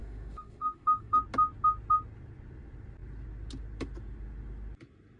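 A car's parking-assist chime: one short low beep, then seven quick high beeps at about four a second, as the surround-view camera switches to the rear view. A few light taps on the touchscreen follow, over a steady low cabin hum.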